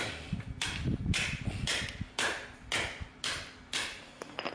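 Hammer blows on a fibre-reinforced plastic (FRP) laminate test panel, about nine sharp strikes at roughly two a second, stopping a little past three and a half seconds in. This is an impact test of the laminate's strength.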